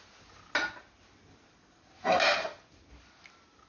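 A frying pan and a ceramic plate knocking together as a Spanish omelette is flipped out of the pan onto the plate: a short clink just under a second in, then a louder clatter about two and a half seconds in.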